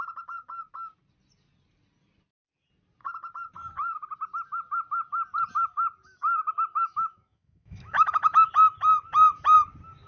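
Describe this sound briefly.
Zebra dove calling.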